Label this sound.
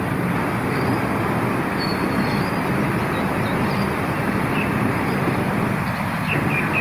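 bird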